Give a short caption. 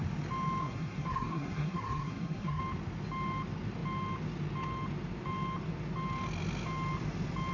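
Vehicle reversing alarm beeping at an even pace over a steady low engine rumble, as of a truck backing up.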